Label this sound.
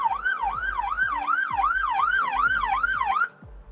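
police siren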